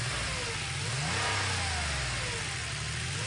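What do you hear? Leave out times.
Car engine revving.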